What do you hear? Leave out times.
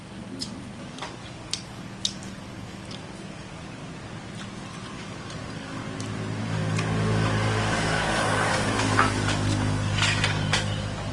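Chopsticks clicking against porcelain rice bowls while eating, a few sharp clicks scattered over a steady low hum.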